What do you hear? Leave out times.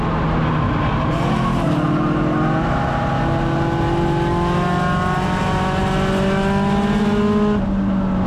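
Race car engine heard from inside its own cockpit, running hard under racing load. Its pitch climbs slowly.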